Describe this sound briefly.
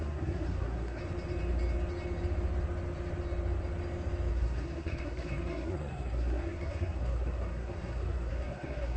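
A motorboat's engine running steadily, heard from aboard on open water, with an uneven low rumble beneath the drone.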